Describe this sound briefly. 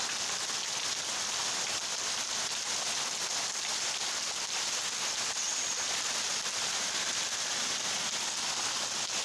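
Heavy rain pouring down steadily, a dense, even hiss that never lets up.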